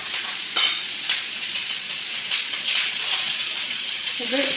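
Chopped onions and green chillies frying in hot oil in a pan: a steady high sizzle, with a spoon scraping and knocking against the pan a few times as they are stirred.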